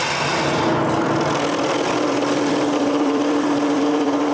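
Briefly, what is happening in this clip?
Wood lathe running while hand-held turning tools cut into a spinning cherry post, giving a steady hiss of cutting over the motor hum. The pitch of the cut shifts a few times as the tool moves to a new spot.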